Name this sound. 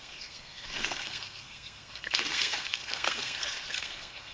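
fish splashing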